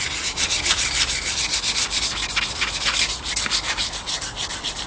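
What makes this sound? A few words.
sandpaper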